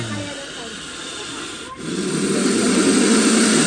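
Cobra hissing, its hood spread. The hiss eases off after the first half second and swells louder again from about two seconds in.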